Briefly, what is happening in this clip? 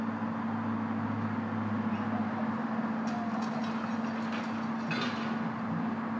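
Diesel engine of a demolition excavator running steadily at a distance, a constant hum.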